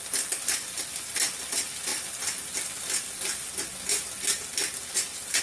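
Black pepper grinder being twisted over a pan of chopped vegetables, a run of quick irregular crackling clicks over the soft sizzle of the frying pan.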